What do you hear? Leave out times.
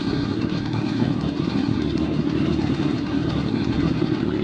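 Champion 3100 inverter generator's single-cylinder engine starting with its control unit unplugged, a test of whether the control module is at fault.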